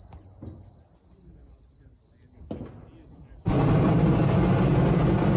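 Hot-air balloon's propane burner firing in one loud blast of about three seconds, starting about three and a half seconds in: a steady rushing hiss. Before it, a faint high chirp repeats about three times a second.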